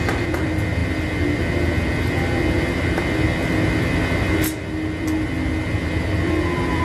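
Steady mechanical drone of rooftop package air-conditioning units running, with a constant high tone over a low hum and a brief dip about four and a half seconds in.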